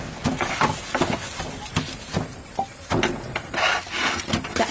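Wooden pestle pounding and scraping shredded green papaya salad in a clay mortar: irregular wooden knocks about twice a second, with rasping rubs between them.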